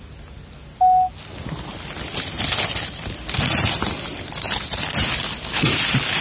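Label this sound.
leaves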